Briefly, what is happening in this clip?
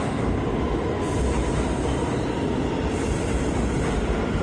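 R46 subway train pulling out of the station.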